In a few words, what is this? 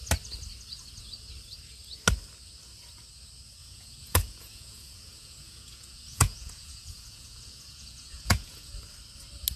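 chopping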